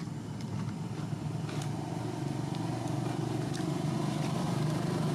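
Low engine rumble of a motor vehicle that grows steadily louder, as if approaching, with a few faint clicks over it.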